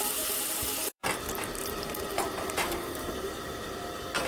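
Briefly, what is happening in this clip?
Fish frying, a steady sizzling hiss.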